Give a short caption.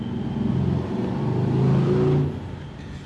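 A motor vehicle's engine growing louder.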